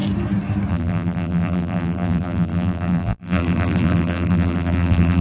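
A steady low electrical or fan-like hum with background hiss, briefly dropping out a little past halfway where the footage is cut.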